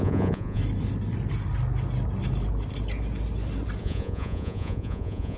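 A pastry brush swept back and forth over a glass baking dish, spreading oil to grease it: faint, quick brushing strokes.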